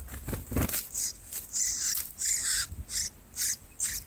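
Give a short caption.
Red-whiskered bulbul nestlings begging.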